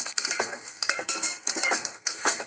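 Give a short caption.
Flat metal spatula scraping and clanking against the sides and bottom of a metal pot while masala paste is stirred and roasted.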